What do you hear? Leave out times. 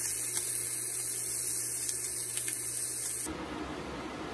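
Fish fillets frying in oil in a nonstick pan: a steady sizzle with a few faint crackles over a low electrical hum.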